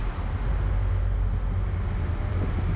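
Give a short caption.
Car driving at low speed, heard from a dashboard-mounted camera.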